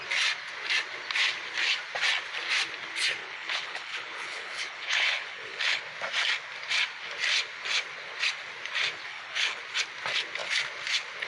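A hand stirring and rubbing a dry bran mixture in a plastic tray: scratchy, rustling strokes at about two a second.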